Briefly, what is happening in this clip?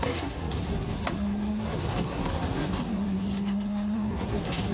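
Subaru Impreza Group A rally car's turbocharged flat-four, heard from inside the cabin, driven hard on gravel: it revs up and changes gear again and again. Many short sharp knocks and clicks sound over the engine.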